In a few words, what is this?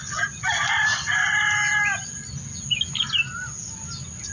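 rooster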